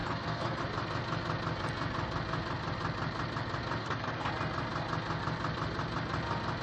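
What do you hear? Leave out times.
Small air-cooled tractor engine running steadily at idle with an even, rapid beat.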